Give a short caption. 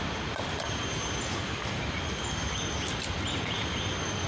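Steady high-pitched insect trilling in the background, with a few sharp clinks of a spoon against metal camping cookware.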